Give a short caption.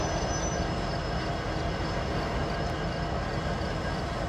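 A lashup of Norfolk Southern diesel-electric locomotives running steadily in a slow-moving freight train, their engine drone continuous.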